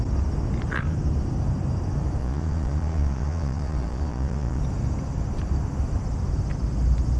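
Outdoor ambience: a steady low rumble with a steady high-pitched hiss, and a short high chirp about a second in.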